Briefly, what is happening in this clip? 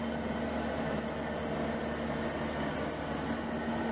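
A stationary diesel passenger train idles at the platform, giving a steady mechanical hum with a low droning tone.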